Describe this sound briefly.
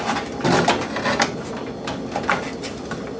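Irregular clicks, taps and scraping of a motherboard being set into a PC case, with its cables pushed aside.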